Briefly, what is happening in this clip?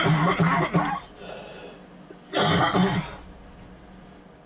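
A man coughing and clearing his throat.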